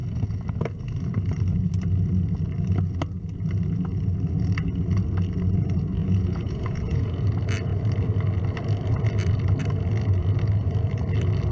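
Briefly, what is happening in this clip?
Steady low rumble of tyre, road and wind noise picked up by a camera mounted on a moving bicycle, with scattered small clicks and rattles.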